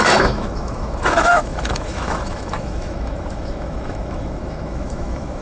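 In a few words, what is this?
cooking pot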